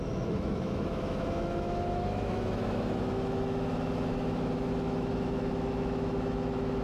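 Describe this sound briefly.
Mack Granite plow truck's diesel engine running under load, its pitch rising and falling as it changes speed, over a steady rushing noise from the moving truck.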